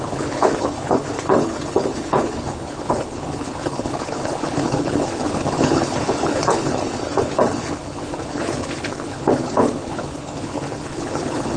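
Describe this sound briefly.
Thick cream sauce simmering in a frying pan as it reduces and thickens, stirred with a silicone spatula.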